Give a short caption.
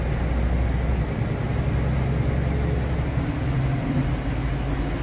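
Steady engine and road noise heard from inside a vehicle's cab as it drives through shallow floodwater on the road, a low hum under an even hiss.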